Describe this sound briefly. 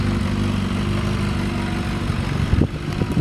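Kawasaki ZRX400 inline-four engine idling steadily through an aftermarket carbon-fibre silencer, just after being started.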